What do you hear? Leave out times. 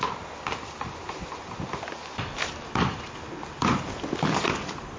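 A basketball bouncing on a concrete driveway as it is dribbled and shot.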